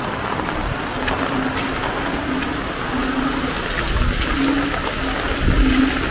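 Floodwater sloshing and trickling, with a low hum that comes and goes in short stretches.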